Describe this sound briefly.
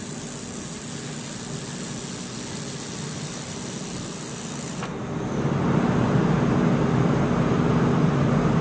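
Handheld fiber laser welder running a seam along a metal corner joint: a steady high hiss over a steady machine hum.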